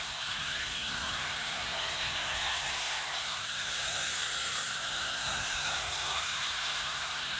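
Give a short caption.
Pressure washer with a foam cannon spraying snow foam onto a car: a steady hiss of spray whose tone shifts and sweeps as the nozzle moves across the body, with a steady low hum underneath.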